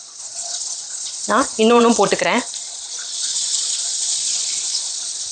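Masala-coated yam slices shallow-frying in hot coconut oil in a pan: a steady sizzle of bubbling oil.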